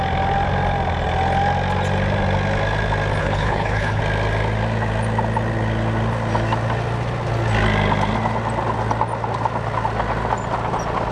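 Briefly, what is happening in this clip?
Heavy diesel earthmoving machinery running steadily under load, its engine pitch rising and falling a little as it works, with a thin high whine above it at times.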